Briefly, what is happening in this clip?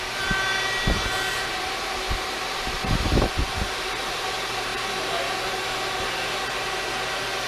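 Hydraulic press brake running, a steady hum with a few held whining tones from its hydraulic pump.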